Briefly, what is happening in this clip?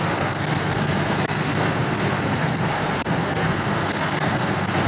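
Loud, steady static hiss with a faint low hum band, unbroken and unchanging, in place of the lecture audio: no speech comes through although the preacher is still talking.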